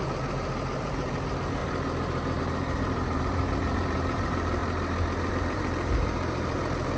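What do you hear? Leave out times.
New Holland T7.200 tractor's six-cylinder diesel engine idling steadily.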